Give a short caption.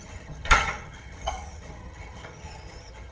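A toddler's hand knocking on a wooden door: four short sharp knocks, spaced unevenly, the first the loudest.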